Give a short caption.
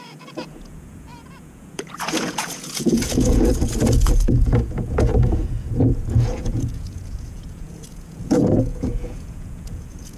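Splashing water and knocks against the kayak, with handling noise close to the microphone, as a hooked fish is brought alongside.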